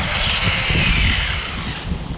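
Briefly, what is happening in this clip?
Electric RC drag car launching down the strip.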